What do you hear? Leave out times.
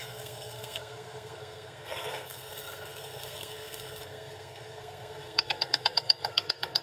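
A steady machine hum.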